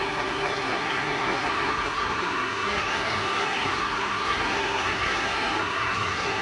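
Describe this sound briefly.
Onboard sound of a Shortcar racing car's high-revving engine at speed, holding high revs and stepping up through the gears.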